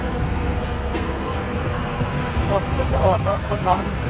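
Busy city road traffic heard from above: a steady low rumble of car and taxi engines and tyres. A voice is heard briefly near the end.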